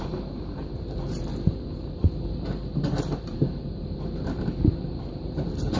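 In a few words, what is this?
cat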